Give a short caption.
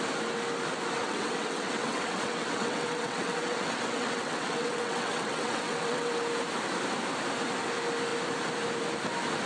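Tunnel car wash machinery running: a loud steady rush with a steady hum.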